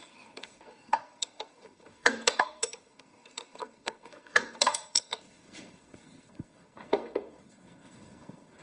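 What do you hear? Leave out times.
Steel wrench and nuts clinking against metal as the nylon lock nuts are worked off the studs of an outboard's upper casing.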